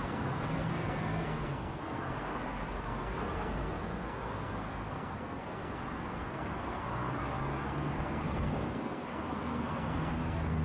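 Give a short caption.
Road traffic passing steadily: a continuous wash of engine and tyre noise, with vehicle engines swelling and fading now and then.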